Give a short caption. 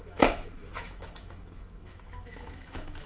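Hands handling a cardboard trading-card box.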